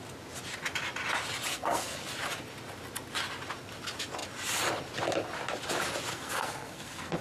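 Paper rustling and soft handling knocks as pages of a large paperback coloring book are turned and the book is shifted round on a table, in short irregular bursts.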